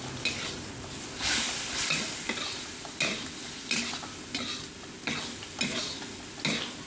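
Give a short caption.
Spatula stirring and scraping sliced beef in sauce around a wok.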